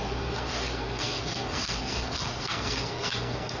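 Paper packing envelope and foil ration pouch rustling and crinkling in the hands as the wire-wrapped pouch is slid into the envelope, with a handful of sharper crinkles.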